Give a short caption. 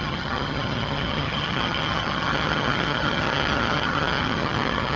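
Yamaha MT-15's 155 cc single-cylinder engine running steadily at road speed under a wash of wind noise.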